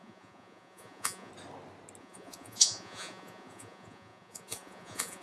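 A handful of scattered sharp clicks from a computer keyboard and mouse as code is edited, the loudest about two and a half seconds in.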